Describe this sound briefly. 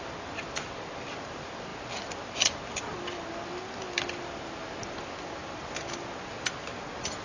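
Metal spoon stirring a thick grated-santol and coconut-milk mixture in a metal pan, with quiet, irregular clinks and scrapes against the pan.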